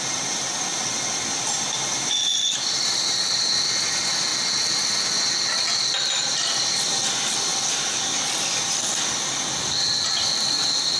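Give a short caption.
Small metal-turning lathe running while a hand-held cutting tool is pressed against a spinning metal cone, giving a loud, steady high-pitched squeal.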